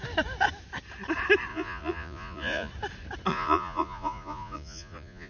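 Several men laughing together in short, repeated bursts of chuckling.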